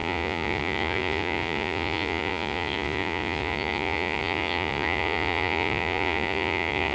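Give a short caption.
Steady outdoor ambience at an empty watering hole.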